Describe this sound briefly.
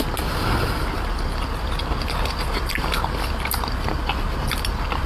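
Close-miked eating: biting and chewing a soft dough dumpling soaked in braised-pork sauce, with wet smacking and many small mouth clicks.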